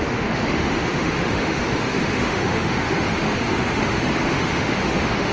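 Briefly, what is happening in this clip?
Swollen river of muddy floodwater rushing steadily, a continuous even rushing noise with no breaks.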